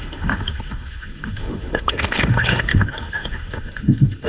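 Water gurgling and bubbling as heard underwater, with many scattered small clicks and pops, busiest about two seconds in.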